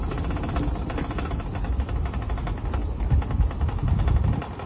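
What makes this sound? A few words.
cicadas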